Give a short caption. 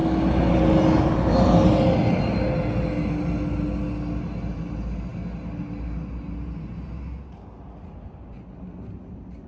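Road traffic passing on a snow-covered street.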